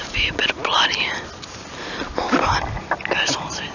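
Hushed whispering between hunters, with scattered short rustles and snaps of movement through grass and scrub.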